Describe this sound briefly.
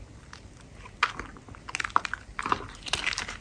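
Hands squeezing and crumbling clumps of powdery chalk in a bowl: irregular soft crunches and crackles.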